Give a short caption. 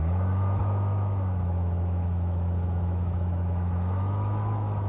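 Engine of a small motorized snow-and-swamp towing vehicle running steadily while it drives over snow pulling a loaded sled.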